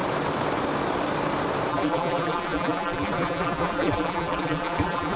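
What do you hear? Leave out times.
Steady drone of a foam radio-controlled plane's motor and propeller in level flight, mixed with rushing wind, picked up by a camera mounted on the plane itself. A single steady hum sits in the noise, and the level stays even.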